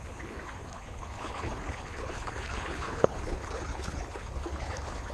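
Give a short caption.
Steady rush of river water flowing over shallows.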